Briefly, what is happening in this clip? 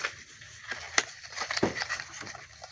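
Hands handling a small plastic case of tattoo-pen spare parts, making a string of clicks and taps.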